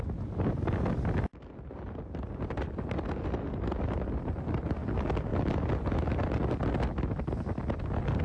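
Force-5 bise wind buffeting the microphone aboard a heeling sailboat, with water rushing and splashing along the hull. The noise cuts off suddenly about one and a half seconds in, then returns and builds again.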